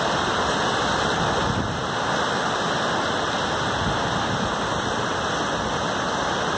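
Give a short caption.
Sea surf surging and breaking among rocks at the foot of a cliff: a steady rushing wash of water.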